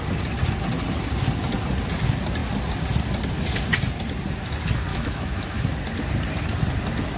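Horizontal single-cylinder stationary gas engine running steadily, a low, even beat with a few irregular sharp clicks.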